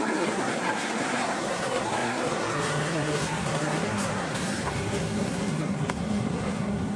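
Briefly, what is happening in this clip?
Jeep Grand Cherokee ZJ's engine working under load as it crawls up a steep, rocky trail, its pitch rising and falling with the throttle. It grows louder as the Jeep climbs closer.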